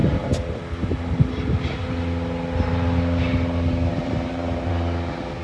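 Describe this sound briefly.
Propeller airplane flying overhead, its engine a steady hum that holds one pitch.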